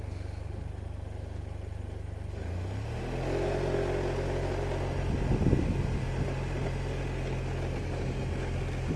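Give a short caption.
Maxi-scooter engine running at a low, steady idle just after starting.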